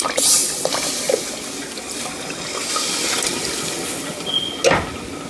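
Coconut milk pouring from a tin can into a stainless steel pot of liquid, with a few light clicks early on and one sharp metallic knock near the end, from the can striking the pot.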